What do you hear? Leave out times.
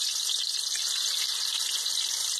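Marinated whole quail sizzling steadily in hot coconut oil in a metal wok.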